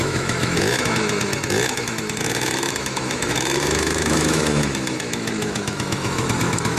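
1993 Yamaha Razz moped's small two-stroke engine running, warming up after its first cold start of the year. The throttle is worked so the revs rise and fall several times.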